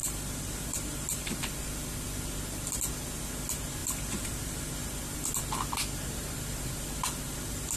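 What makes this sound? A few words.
computer keyboard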